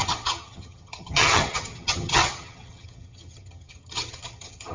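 Several short rustling and clattering noises of objects being handled, the loudest about one and a half and two and a half seconds in.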